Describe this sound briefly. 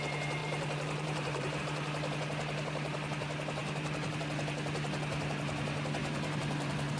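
Electric commuter train passing through a station: a steady low hum under a fast, even rhythmic chopping rattle.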